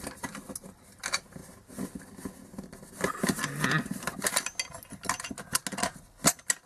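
Handling noise from a plastic PA horn loudspeaker (KOMP IM-72) being turned and tilted in the hands, with irregular clicks and rattles as loose screws shift inside its dome.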